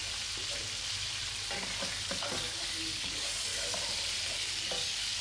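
Sliced pork sizzling in hot oil in an aluminium pan: a steady frying hiss. From about two seconds in, a spatula stirs the meat and knocks and scrapes against the pan a few times.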